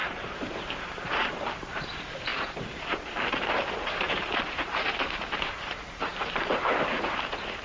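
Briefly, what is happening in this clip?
Fistfight in a dirt street: repeated punch impacts and scuffling feet, with men's grunts and shouts.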